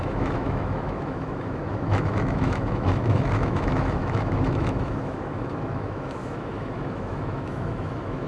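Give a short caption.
Car driving along a city street in traffic.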